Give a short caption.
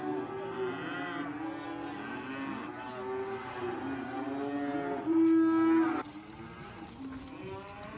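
A group of newly arrived beef feeder calves bawling, many moos overlapping one another.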